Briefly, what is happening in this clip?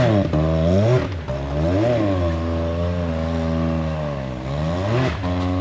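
Side-by-side UTV engine revving up and down over and over.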